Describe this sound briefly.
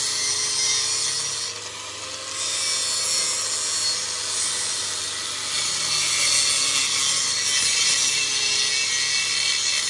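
Knife blade being ground on a powered grinder: a harsh scraping hiss in long passes, with brief breaks where the blade comes off the wheel. Under it the grinder motor hums, its pitch dipping and rising as the blade is pressed on.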